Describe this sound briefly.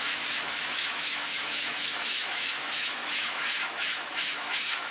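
Pet grooming dryer blowing a steady rush of air into a poodle's coat, with a faint steady motor hum beneath.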